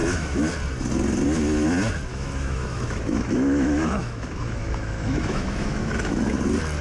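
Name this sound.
dirt bike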